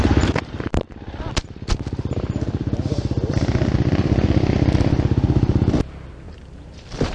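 Dirt bike engine running hard, then dipping with several sharp knocks and clatter as the bike goes down on the trail. The engine keeps running for a few seconds and then stops abruptly about six seconds in, followed by a few scattered knocks.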